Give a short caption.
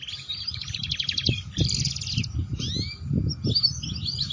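Domestic canaries singing: long, fast rolling trills and rapid chirps, nearly continuous, with a few brief pauses.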